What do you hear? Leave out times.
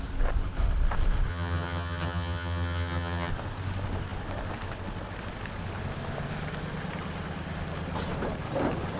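Four-wheel drives towing boat and jet-ski trailers driving slowly past one after another on a dirt track, engines running at low revs, with a few knocks along the way.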